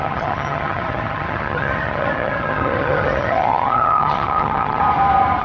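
Emergency vehicle siren wailing from the city below. Its pitch slides slowly down, jumps back up about three and a half seconds in, then slides down again, over a low rumble of city traffic.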